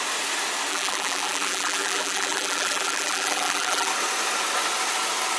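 2003 Ford Explorer XLT's 4.0-litre V6 idling steadily with the air conditioning on, smooth running with no knocks. A faint steady whine joins about three seconds in.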